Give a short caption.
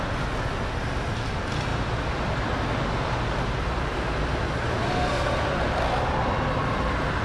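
Steady engine noise of motor scooters riding slowly up a ferry's ramp and onto its vehicle deck, with a low, even hum underneath.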